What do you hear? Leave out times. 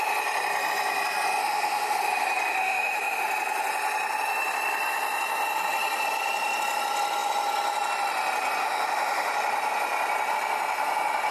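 Radio-controlled scale truck running, giving a steady buzzing, engine-like drone whose pitch wavers slightly up and down.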